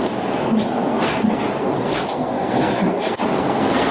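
Hair-cutting scissors snipping through wet hair, several short cuts about a second apart, over a steady background noise.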